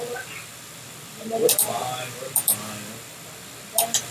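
Computer mouse clicking: two pairs of quick clicks, the second pair just under a second after the first, over near silence.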